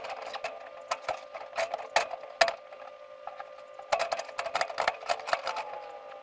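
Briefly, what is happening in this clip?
Flexible metal chimney liner clinking, rattling and scraping in irregular clusters as it is pulled and twisted down through a fireplace damper opening, catching on the edges.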